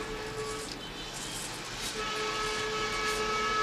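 A horn sounding two long steady notes, the first ending about a second in and the second starting about two seconds in. A sharp click near the end.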